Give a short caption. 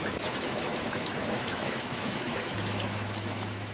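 Steady rain falling.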